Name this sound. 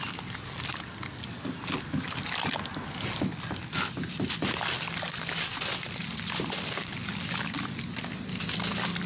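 bubbling water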